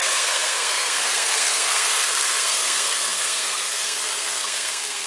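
Steady hiss from cooking on a gas stove, fading slowly near the end.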